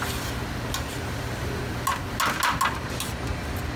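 Metal spoon knocking and scraping against a stainless steel pot while stirring a thick breadcrumb stuffing: a few sharp clinks, bunched together about two to three seconds in.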